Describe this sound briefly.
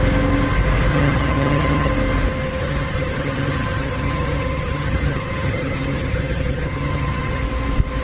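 Machinery of a tofu cat-litter production line running: a steady electric-motor hum with a whine and the rumble of conveyors.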